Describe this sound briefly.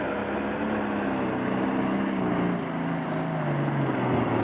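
Turbocharged diesel engine of a John Deere pulling tractor at full throttle dragging a weight-transfer sled.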